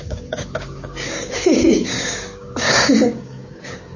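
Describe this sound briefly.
A man's voice: two short vocal sounds, each falling in pitch, with quiet gaps around them.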